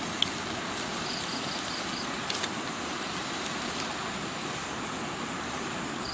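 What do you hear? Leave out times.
Wood fire crackling under a pan of mushrooms simmering in sauce, with a handful of sharp pops over a steady hiss.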